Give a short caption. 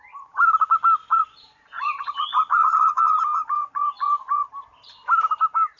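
Zebra doves cooing in fast staccato trills, the calls overlapping into a near-continuous busy chorus with a few brief pauses.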